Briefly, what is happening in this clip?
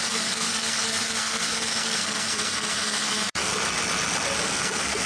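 Electric mixer running steadily, its beaters whirring through frothy liquid in a stainless steel bowl with a fast flutter.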